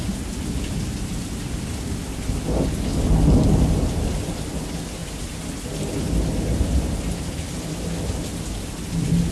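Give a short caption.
Steady rain with rolling thunder.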